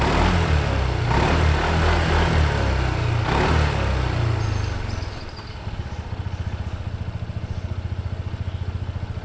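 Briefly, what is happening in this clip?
Honda ADV 160 scooter's 157cc liquid-cooled four-stroke single-cylinder engine idling while parked.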